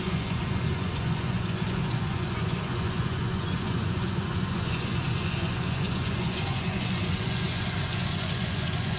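Tomato slices, some coated in flour, frying in hot oil in a nonstick pan: a steady sizzle with fine crackling.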